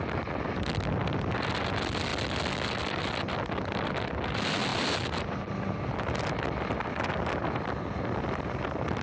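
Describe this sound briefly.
Small speedboat's outboard motor running at speed, with water rushing past the hull and wind buffeting the microphone.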